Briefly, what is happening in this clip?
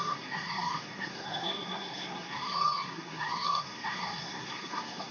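Macaque coo calls.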